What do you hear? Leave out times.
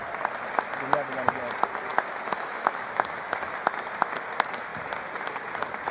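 An audience applauding steadily.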